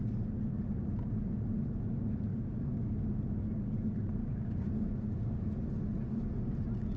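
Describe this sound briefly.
Steady engine and airflow noise inside the cabin of a Boeing 787-9 airliner in flight.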